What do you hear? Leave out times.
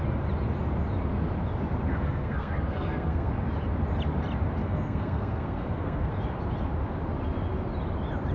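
G-class diesel-electric locomotive G532, running light engine, its engine and wheels running steadily as it approaches and draws away.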